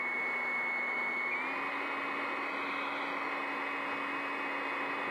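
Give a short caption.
Electric ducted fan of a 90 mm Freewing F-18 RC jet running at a steady low throttle before the takeoff roll: a high whine over a lower hum and a rushing air sound.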